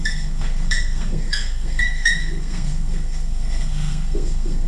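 A handful of short, high squeaks from a pen or marker writing on the lecture board, about a second into the pause and again up to about two seconds in, over a steady low room hum.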